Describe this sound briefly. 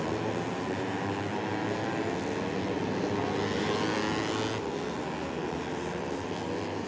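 Several 150cc four-stroke underbone racing motorcycles running hard in a pack, their engine notes overlapping and rising and falling as the bikes rev, shift and pass.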